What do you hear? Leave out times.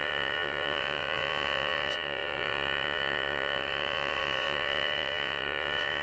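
Hydraulic pump of a 1/14 scale RC CAT 330D excavator whining steadily as the excavator digs and swings.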